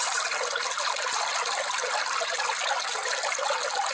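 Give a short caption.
Shallow mountain stream trickling and babbling over rocks, a steady rush of water with small splashes.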